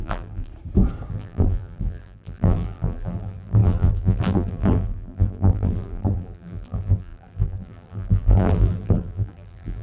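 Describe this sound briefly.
Amateur wrestlers brawling on a carpeted floor: irregular slams and thuds of bodies and feet hitting the floor and each other.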